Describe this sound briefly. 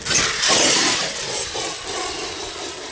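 Arrma Kraton 8S RC monster truck's brushless electric motor whining up and down in pitch as it is throttled, with its tyres spinning and scraping through debris as it backs out of brush.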